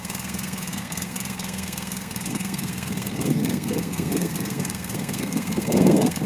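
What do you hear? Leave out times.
Polaris RZR 800's twin-cylinder engine idling steadily.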